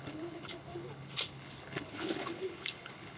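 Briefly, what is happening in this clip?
Eating by hand: fingers scooping watery fermented rice from a steel bowl, with wet mouth and chewing sounds. Scattered sharp clicks and smacks run through it.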